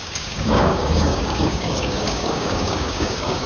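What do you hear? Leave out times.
Thunderstorm: steady rain hissing, with rolling thunder.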